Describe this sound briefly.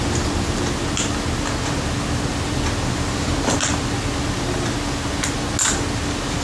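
A few faint clicks and taps of the metal parts of a Schneider Retina Xenon 50mm f/1.9 lens barrel being turned and lined up by hand.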